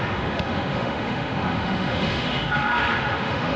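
Car horns honking twice, each a short flat-pitched toot, about three seconds apart, with a lower horn tone held between them, over a steady rush of traffic noise.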